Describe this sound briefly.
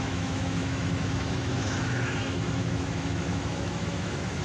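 Interior of a LiAZ-5292 city bus under way: a steady engine and drivetrain hum with a few held tones, over a constant wash of tyre and road noise.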